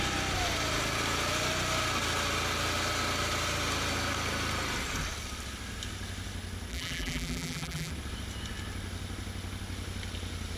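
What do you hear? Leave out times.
Can-Am Outlander ATV engine running under a rider on a muddy trail, its note rising and falling with the throttle.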